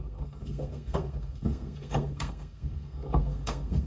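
A split EPS CPU power cable's plastic four-pin connector being worked into the motherboard's CPU power header: a handful of faint, sharp clicks and scrapes as it is pushed and seated, over a faint low hum.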